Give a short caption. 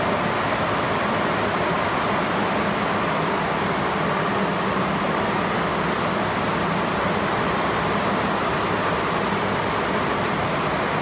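Steady drone and low hum of a stainless-steel R32 New York subway train standing at the platform with its doors open, its onboard equipment running.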